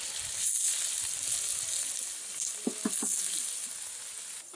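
Chopped onion, tomato, green chilli, ginger and garlic sizzling in hot coconut oil in a clay pot, with a surge of sizzling about a second in. A few short knocks a little past halfway, and the sizzle dies down near the end.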